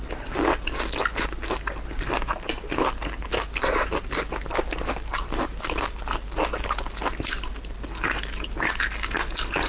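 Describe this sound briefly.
Close-miked mouth sounds of a person biting and chewing raw black tiger prawn meat: a dense, irregular run of wet clicks and smacks.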